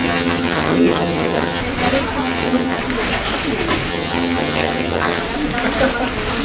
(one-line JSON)
{"title": "dry rock garden, Ginkakuji, Kyoto - after the rain, standing still, flow of steps on sand and wooden foors", "date": "2014-11-02 14:34:00", "latitude": "35.03", "longitude": "135.80", "altitude": "96", "timezone": "Asia/Tokyo"}